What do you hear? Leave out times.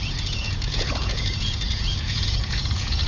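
Spinning reel, a 13 Fishing Creed GT 3000, being cranked steadily with fine rapid ticking as a small fish is reeled in on a double fluke rig, over a steady low rumble of wind on the microphone.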